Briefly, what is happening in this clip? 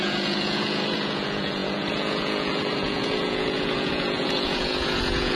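Large Stihl two-stroke chainsaw cutting into a hardwood trunk at high revs, its engine note dipping and rising as the chain bites under load.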